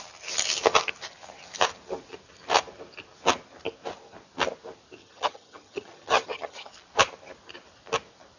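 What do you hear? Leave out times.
Close-miked chewing of crunchy kimchi with boiled pork.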